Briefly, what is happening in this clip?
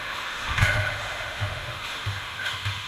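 Dodgeballs thumping on a sports-hall floor, with an echo in the hall.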